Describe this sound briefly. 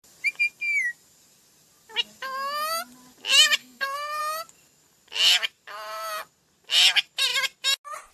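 Rose-ringed parakeet calling.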